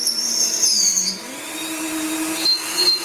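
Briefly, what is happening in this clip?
Dremel 3000 rotary tool whining as it cuts tupelo wood with a small carving bit.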